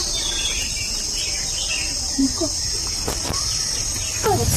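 Steady high-pitched chorus of insects singing, with a sharp click about three and a half seconds in and a voice coming in near the end.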